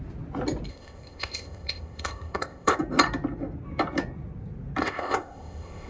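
Adjustable wrench and bolt hardware clicking and tapping against a steel bracket as a bolt is fitted and tightened: a run of irregular sharp clicks, with a duller knock near the end.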